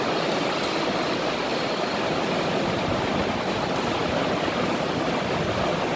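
Steady rushing background noise, with a few faint taps of chalk on a blackboard.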